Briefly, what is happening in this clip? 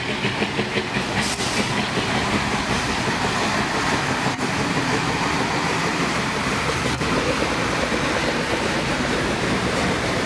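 Street traffic: converted school buses and cars driving past, with heavy bus engines running and tyre noise.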